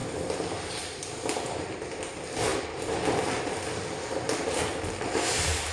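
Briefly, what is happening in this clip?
Vinyl inflatable swim ring, popped and going flat, being squeezed and crumpled in the hands: the plastic rustles and crinkles with irregular small crackles.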